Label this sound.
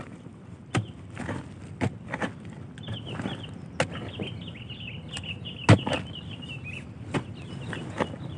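digging spade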